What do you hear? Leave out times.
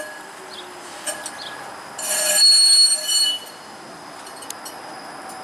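Wheels of a Toronto Flexity Outlook streetcar squealing on the tight loop curve.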